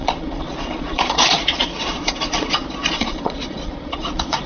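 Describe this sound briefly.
Scattered clicks, taps and light scrapes of small paperboard boxes being folded and set down inside a larger cardboard box, over a faint steady hum.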